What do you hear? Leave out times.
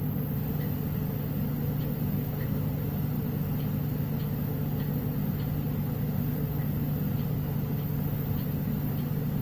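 Glassworking bench torch burning steadily: a constant low rumble with a steady hum, unchanging in level.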